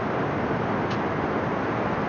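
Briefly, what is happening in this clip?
A steady, even rush of outdoor background noise.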